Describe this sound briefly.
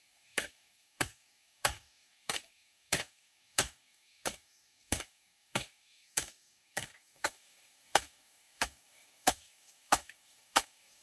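Chopping.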